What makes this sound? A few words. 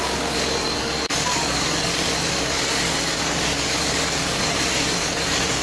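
carpet extractor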